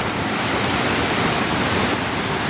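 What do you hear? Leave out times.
Steady rushing of a fast mountain creek tumbling over boulders in white-water cascades.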